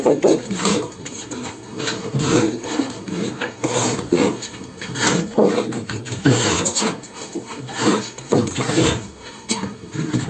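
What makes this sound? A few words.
plaster scraping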